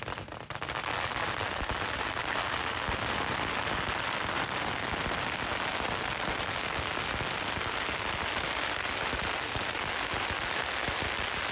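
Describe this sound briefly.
Firecrackers going off in a massive barrage.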